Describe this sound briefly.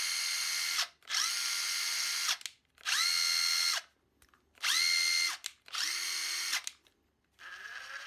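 Panasonic EZ75A7 brushless cordless impact driver spinning freely in repeated trigger pulls.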